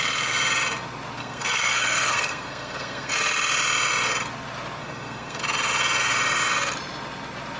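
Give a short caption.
A Shopsmith's motor runs steadily, spinning its 12-inch abrasive disc. A round-nose lathe scraper held in a sharpening guide is slid into the disc again and again.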